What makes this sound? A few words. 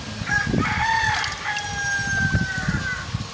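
rooster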